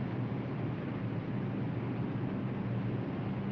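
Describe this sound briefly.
New York City subway train running through the station.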